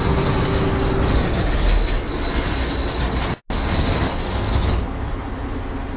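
Tour boat's inboard diesel engine running under way, a steady loud rumble with a rushing wash of noise over it. The sound drops out for a split second just past halfway, and the high hiss eases off about four and a half seconds in.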